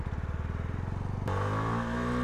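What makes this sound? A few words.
motorcycle engine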